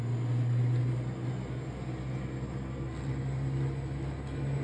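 A steady low hum, like a motor or appliance running in the room, holding its pitch throughout.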